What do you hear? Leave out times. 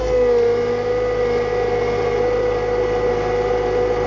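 John Deere 2025R compact tractor's three-cylinder diesel running steadily under load while it pulls a rock rake, with a steady whine.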